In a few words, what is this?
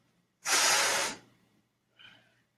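breathing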